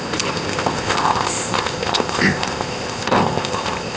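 Light rustling and scattered small clicks from handling script pages, with one louder sharp knock about three seconds in.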